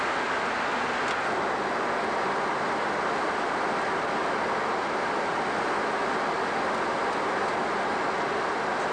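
Steady, even rushing noise on the flight deck of a Boeing 747-200 in descent, recorded through an early-1980s VHS camcorder microphone.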